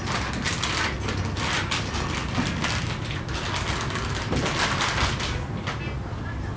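Clear plastic packaging bags crinkling and rustling as they are handled and pulled open, a dense run of crackles that eases off near the end.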